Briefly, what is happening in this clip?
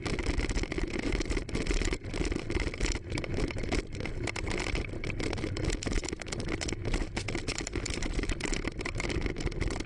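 Moped engine running as it is ridden over a bumpy dirt track, heard from on the bike, with frequent short knocks and rattles.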